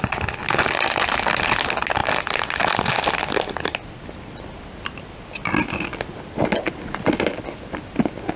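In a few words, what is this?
candy chewing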